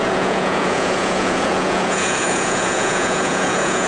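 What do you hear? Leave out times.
New York City Subway 7 train pulling out of the station and running past, with a steady low hum, wheels clattering over rail joints and high-pitched wheel squeal.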